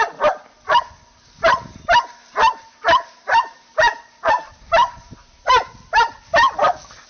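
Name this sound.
dog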